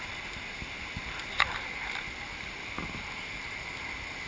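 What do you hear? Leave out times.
Whitewater rapids rushing steadily.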